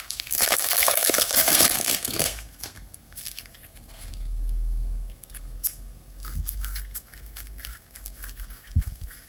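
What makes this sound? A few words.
plastic wrapper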